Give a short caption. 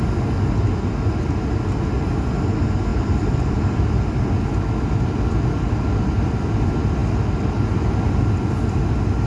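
Airliner jet engines and rushing air heard inside the cabin from a window seat: a steady, loud low roar with a faint high whine held above it.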